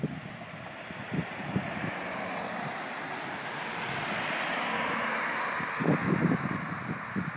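A vehicle passes, its noise swelling over a couple of seconds and then fading. Wind buffets the microphone in gusts near the start and again after the vehicle has gone.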